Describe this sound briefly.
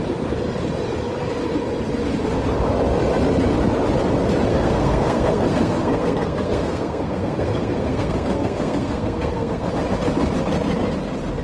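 Freight cars of a mixed train (tank cars, covered hoppers and boxcars) rolling past close by: a continuous rumble and clatter of steel wheels over the rail joints, with a steady whine held underneath.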